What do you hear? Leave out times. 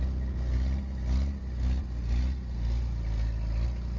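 1947 Willys Jeep's four-cylinder Go-Devil flathead engine running under way, heard from the open cab, the engine note falling and rising a couple of times, with light body rattles.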